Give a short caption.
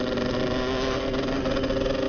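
Yamaha RX-King two-stroke single-cylinder motorcycle engine under way, its note rising and falling repeatedly as the rider accelerates and shifts.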